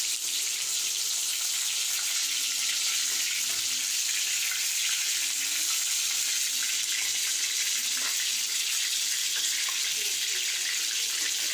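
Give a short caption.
Batter-marinated fish frying in hot oil in a pan.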